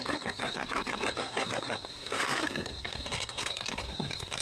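A cat crunching dry cat treats: a quick run of crisp clicks, with a crinkle of the treat bag about halfway through. Crickets trill steadily throughout.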